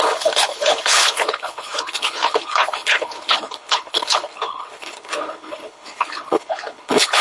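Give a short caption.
One-week-old schnauzer puppies suckling at their mother's teats.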